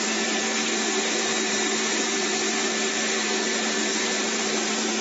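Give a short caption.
Steady electrical hum with an even fan hiss from a running kitchen appliance, with no change in pitch or level.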